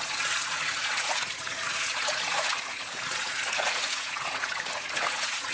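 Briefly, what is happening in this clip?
Water splashing and trickling, with crows cawing in the background.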